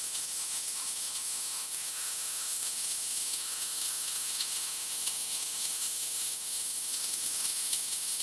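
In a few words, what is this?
aerosol spray can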